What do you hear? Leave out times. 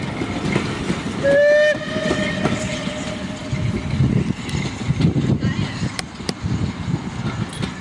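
Bulleid Battle of Britain class steam locomotive 34070 Manston, a three-cylinder Pacific, running past with its train: a steady rumble and the clatter of the coaches' wheels over rail joints, fading as the train draws away.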